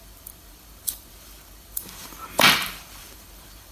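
A few faint, sharp clicks of small fly-tying scissors and tools handled at the vice, spaced about a second apart, then a louder click as a single word is spoken near the end.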